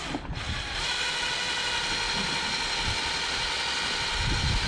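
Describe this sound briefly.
Ryobi power drill running steadily at one speed as it bores through a short piece of plastic pipe, with an even motor whine.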